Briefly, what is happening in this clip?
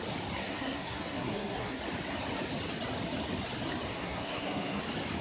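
Fast-flowing floodwater rushing in a steady, unbroken noise.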